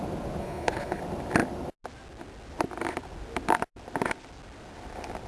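Handling noise on a handheld video camera: irregular scrapes, rubbing and sharp clicks over a steady low hiss. The sound cuts out completely twice for a moment, about one and a half and three and a half seconds in.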